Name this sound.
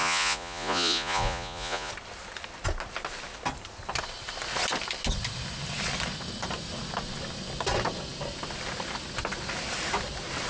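coffee grinder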